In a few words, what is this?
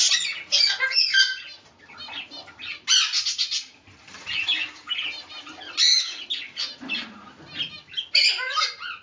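parrot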